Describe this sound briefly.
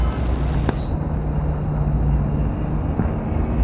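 Blizzard wind on the microphone as a steady low noise, over road traffic.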